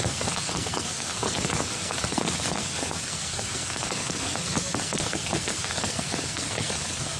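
Rain falling steadily, with irregular sharp ticks of drops striking close by.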